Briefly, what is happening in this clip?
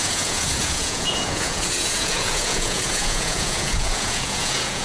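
Pressure washer spraying water onto a car, a steady hiss with spells where the spray gets louder.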